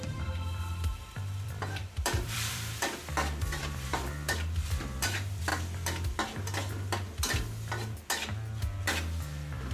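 Pork pieces sizzling in hot oil in a steel wok, with a metal spatula scraping and knocking against the wok as the meat is stirred. The scraping starts about one and a half seconds in and repeats quickly.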